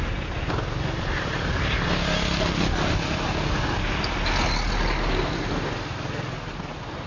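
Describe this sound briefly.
Motorbike ride along a city road.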